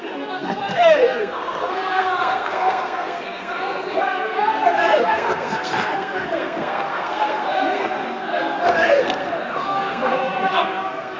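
Overlapping shouting and chatter from ringside voices in a large hall during a boxing bout, with one louder shout about a second in.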